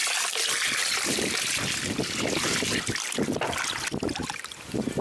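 Water poured in a stream into a stainless steel bowl of raw chicken pieces, then hands rubbing and sloshing the pieces in the water with irregular splashes, as the chicken is washed.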